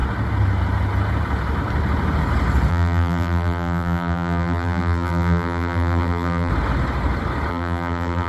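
A large vehicle's engine idling steadily, a low, even rumble.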